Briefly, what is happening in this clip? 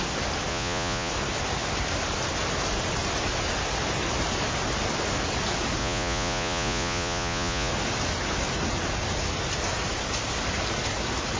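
Steady rain falling: an even, unbroken hiss with no pauses or changes in strength.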